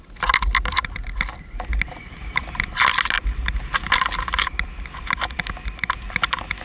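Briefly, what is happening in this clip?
Riding fast through deep powder snow. Irregular rushing swishes of snow spray come with each turn over a steady low wind rumble on the camera's microphone.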